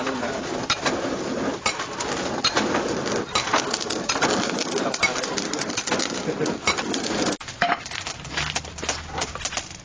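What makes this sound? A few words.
forging hammer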